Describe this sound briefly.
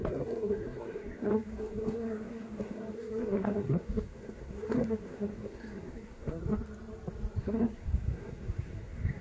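Stingless bees buzzing in a cloud around their opened nest, with single bees droning past close by, their pitch bending up and down as they pass. Several sharp clicks and knocks come from the nest board being handled.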